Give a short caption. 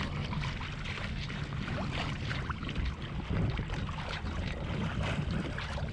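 Water rushing and splashing along a sailboat's hull as it sails through light chop, with occasional louder splashes and wind buffeting the microphone.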